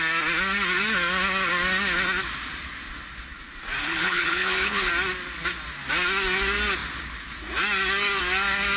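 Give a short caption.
1993 Honda CR125's two-stroke single-cylinder engine under race load, revving hard in repeated bursts and backing off between them, its pitch climbing through each gear.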